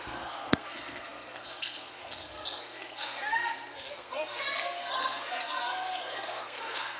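Basketball game sound in a school gym: a ball bouncing on the hardwood floor, with a sharp knock about half a second in. Voices of players and spectators sound through the hall over a low steady hum.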